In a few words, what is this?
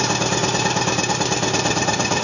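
model steam engine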